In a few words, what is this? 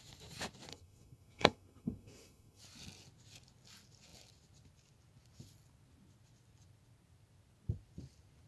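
paper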